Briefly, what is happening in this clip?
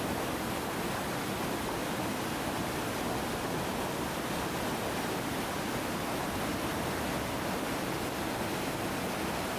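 Mountain stream swollen with snowmelt and rain, rushing over boulders and through rapids: a loud, steady wash of water.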